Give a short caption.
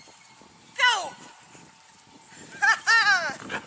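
A dog barking in short, high yelps.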